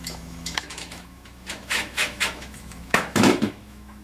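Bolt being started by hand into the steel front rack's mounting bracket on a small ATV: a series of light metal clicks and taps, then a louder scraping clunk a little after three seconds in.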